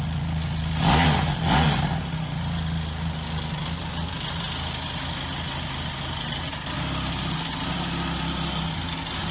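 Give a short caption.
Benelli TRK 502 X's 500 cc parallel-twin engine idling through its stock stainless-steel exhaust.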